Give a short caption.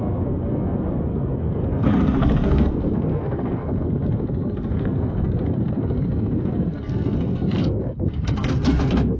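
Wind buffeting the microphone on a centre-console boat, with a Savwinch 880SS electric anchor winch running as it hauls in the anchor rope and chain.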